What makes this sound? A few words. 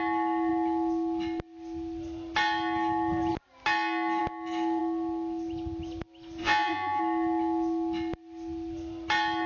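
temple bell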